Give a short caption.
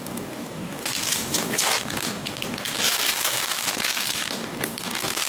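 Plastic grocery wrapping and bags crinkling and rustling in irregular bursts as groceries are unpacked by hand onto a table.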